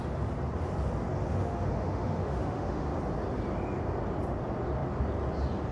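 Steady low rumble of distant city traffic, an even background noise without any distinct events.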